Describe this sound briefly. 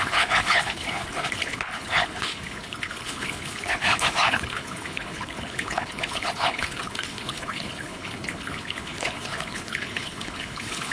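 Knife cutting raw pork belly on a wooden cutting board in short strokes, over scattered sharp pops and clicks from a burning log campfire.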